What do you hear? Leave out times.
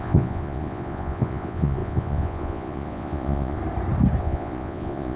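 Wind rumbling on the microphone, with a few sharp thuds from a basketball in play.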